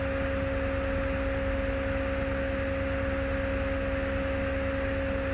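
Steady electrical hum in the recording: two constant tones, one higher and one lower, over a low hum and faint hiss, with no other sound.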